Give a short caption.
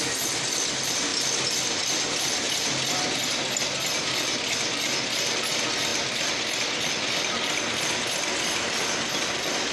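Automatic barbed wire making machine running: a loud, steady, rapid mechanical clatter.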